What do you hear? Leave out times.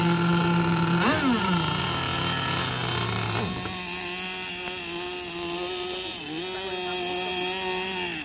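Zenoah 32cc two-stroke petrol engine of a radio-controlled gas boat running at speed on the water, its pitch rising and falling again and again as the throttle is worked.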